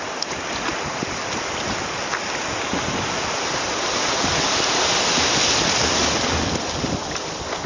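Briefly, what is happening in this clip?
Surf breaking on a beach.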